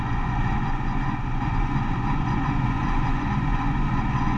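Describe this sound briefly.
Mercedes-Benz Vito van on the move, its engine running steadily under a constant low rumble.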